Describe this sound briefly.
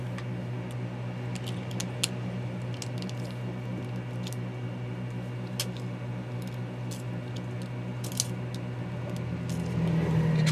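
Scattered clicks and taps of the plastic housing and small metal parts of a Makita M693D impact driver being handled and fitted together by hand.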